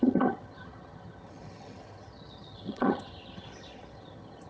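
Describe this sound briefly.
Knocks and clatter from chainsaw parts and tools being handled on a workbench.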